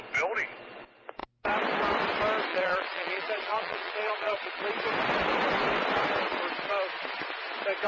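Railroad scanner radio: a short voice transmission, a sudden cut-out about a second in, then more radio speech under a steady static hiss.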